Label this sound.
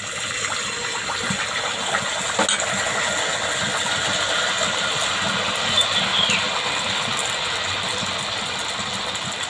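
deep frying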